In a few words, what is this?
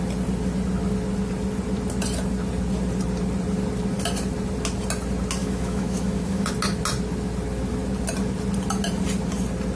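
spoon and can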